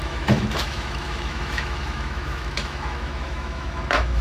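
A few sharp clicks and knocks over a low steady hum, with the low hum getting louder after a knock about four seconds in: handling noise on a phone's microphone.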